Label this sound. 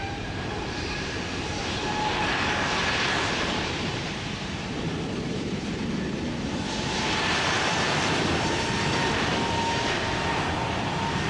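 jet airliner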